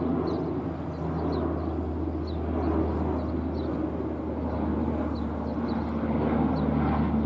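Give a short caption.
Propeller drone of a four-engine turboprop military transport plane of the C-130 Hercules type flying over, a steady low hum that swells and fades slowly.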